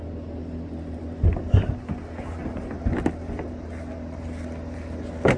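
Thumps and knocks of a kayak being carried and lifted into an SUV's open rear hatch: two loud thumps about one and a half seconds in, more knocks around three seconds, and a sharp knock near the end, over a steady low hum.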